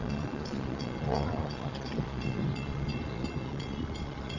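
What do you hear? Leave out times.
Drawbridge warning bell ringing with quick, evenly repeated strikes over a low rumble, signalling the bridge's traffic gates as they lift to reopen the road.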